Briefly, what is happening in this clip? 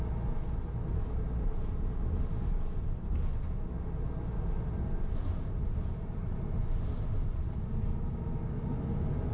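City transit bus running, heard from inside the cabin.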